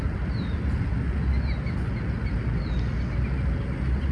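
Outdoor pond ambience: a steady low rumble with a few faint, short, falling chirps of a small bird over it.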